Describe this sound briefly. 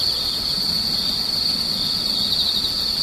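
Japanese bell crickets (suzumushi) singing faintly: a steady high ringing trill.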